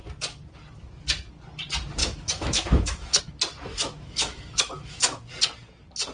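Footsteps scuffing across a concrete floor: a crisp step or scrape about two to three times a second, with one heavier thud about halfway through.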